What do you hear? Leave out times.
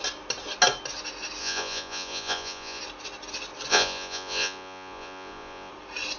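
Metal spoon stirring and scraping around a stainless steel saucepan, with irregular clinks and two sharper knocks against the pan, over a light sizzle of flour frying in melted margarine as a roux is cooked.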